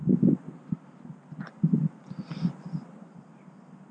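Soft, irregular footsteps and handling thumps from a handheld camera being carried a few steps, with a couple of faint, brief higher sounds.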